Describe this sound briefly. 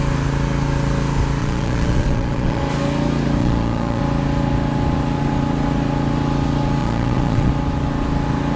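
Pressure washer at work: a small engine runs with a steady drone while water sprays from the wand with a hiss against a semi truck.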